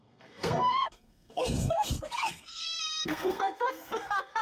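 Cat meowing: a couple of meows with rising and falling pitch in the first half, then a brief thin high whine and a run of short, quick calls near the end.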